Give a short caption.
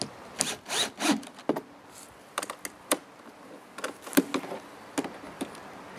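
A cordless drill-driver runs in short bursts as it drives bolts into a plastic feeder trough's end piece. Knocks and scraping come from the plastic trough and its fittings being handled.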